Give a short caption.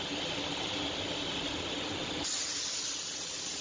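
Iwata Hakone spray gun hissing as clear coat is sprayed in long passes, the air cutting off and coming back several times as the trigger is released and pulled again. A steady low hum runs underneath.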